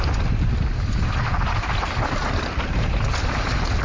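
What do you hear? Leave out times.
Wind rushing over an action camera's microphone on a downhill mountain bike at speed, with knobby tyres rolling over dirt and the bike clattering and knocking over bumps.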